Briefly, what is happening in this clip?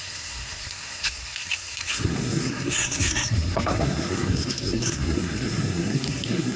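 A small canister camp stove being fitted to its gas canister with a few metal clinks.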